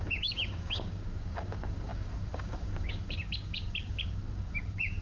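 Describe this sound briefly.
Ducklings peeping in runs of short, quick, rising chirps, over a low steady hum.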